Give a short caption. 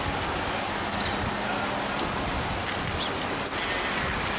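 Steady outdoor ambient noise, with a few short, high bird chirps scattered through it.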